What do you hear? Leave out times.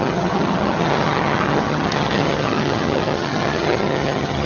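Steady city street noise: a broad hum of traffic with a faint, thin high whine running through it.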